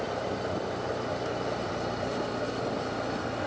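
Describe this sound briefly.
Honda Gold Wing GL1800 under way, its flat-six engine running steadily along with road and wind noise.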